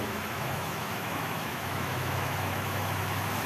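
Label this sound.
engine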